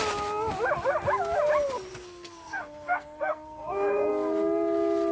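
A wolf pack howling in chorus. Short rising-and-falling yipping howls come in the first two seconds, then from about four seconds several long howls overlap at different pitches.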